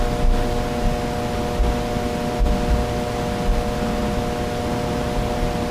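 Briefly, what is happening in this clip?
Steady low background hum made of a few fixed pitches.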